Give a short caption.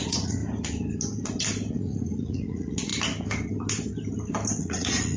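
Thekua dough pieces frying gently in oil and ghee in a kadai: faint, irregular crackling and popping of the fat, over a steady low hum.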